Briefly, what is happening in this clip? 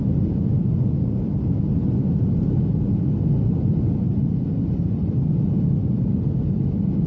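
Steady cabin noise inside a Boeing 737-800 airliner in flight: a low, even rumble of airflow and its CFM56-7B turbofan engines, with a faint steady hum.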